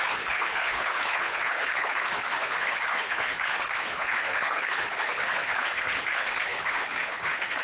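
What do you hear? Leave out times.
Audience applauding steadily, a dense mass of clapping hands.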